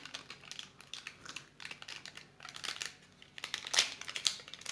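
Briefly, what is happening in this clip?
Plastic lollipop wrapper crinkling and rustling as it is cut with small scissors and pulled off, in an irregular run of clicks and rustles.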